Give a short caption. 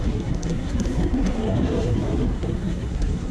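Wind buffeting a helmet-mounted action camera's microphone while a mountain bike rolls fast down a gravel trail, its tyres crunching over the loose surface.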